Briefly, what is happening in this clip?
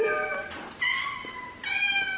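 Cats meowing: a run of varied meows rising and falling in pitch.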